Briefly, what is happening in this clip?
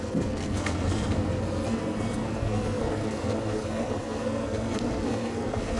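A bicycle in motion: a steady rolling hum with scattered short clicks and rattles.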